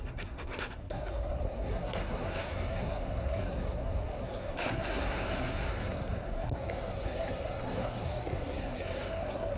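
A dog panting quickly for about two seconds. Then an outboard motor on an inflatable boat runs steadily with water splashing, with a sharp click about two seconds in.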